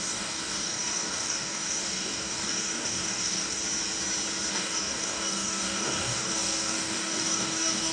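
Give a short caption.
Steady hum and whine of machine-shop equipment.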